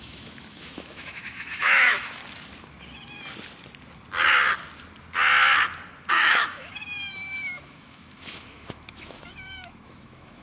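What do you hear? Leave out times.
Hooded crow cawing.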